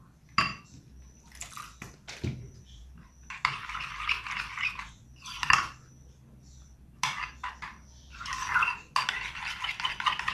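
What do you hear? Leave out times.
A spoon stirring and scraping around a bowl of white-glue slime as activator is mixed in and the mix thickens. Scattered taps against the bowl alternate with runs of wet scraping.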